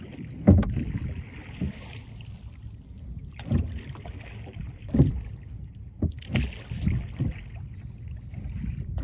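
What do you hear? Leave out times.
Rowing a small fibreglass rowboat.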